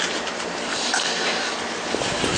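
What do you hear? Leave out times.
Knife slicing and scraping along a sea bream fillet on a plastic cutting board.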